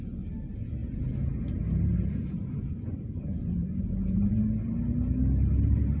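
Low rumble inside a vehicle as it pulls away from a stop in traffic. An engine or motor drone rises slowly in pitch as it gathers speed.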